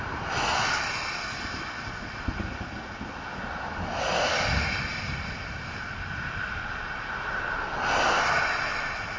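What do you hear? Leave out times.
Cars passing one after another on an interstate highway, each a rising and falling whoosh of road noise, seven passes in all, over a steady low rumble.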